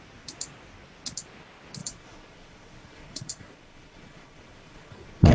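Computer mouse clicking: four faint double clicks, press and release, spread a second or so apart. Near the end comes a single loud short thump.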